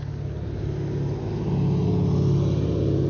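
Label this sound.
car engine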